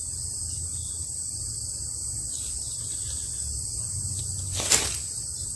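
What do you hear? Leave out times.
Steady high-pitched insect chorus over a low rumble.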